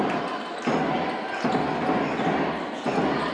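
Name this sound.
basketball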